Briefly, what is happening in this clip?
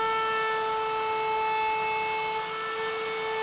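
Table-mounted router running steadily with a high whine.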